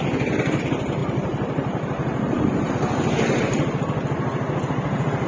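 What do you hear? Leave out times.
Engine of the vehicle carrying the recorder running at a steady road speed.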